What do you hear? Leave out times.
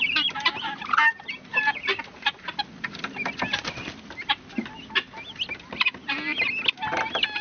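A flock of domestic helmeted guineafowl calling: quick, harsh stuttering chatter, with overlapping birds.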